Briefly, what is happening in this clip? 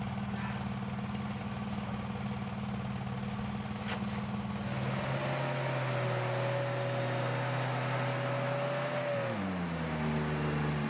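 Off-road 4x4's engine idling.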